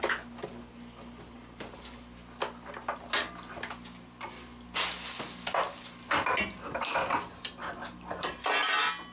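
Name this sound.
metal parts handling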